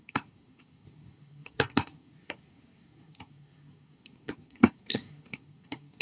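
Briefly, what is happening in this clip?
Stylus tip tapping and clicking on a tablet screen during handwriting: faint, short clicks in irregular clusters with brief pauses between them.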